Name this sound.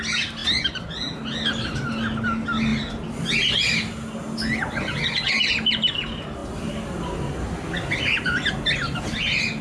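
parrot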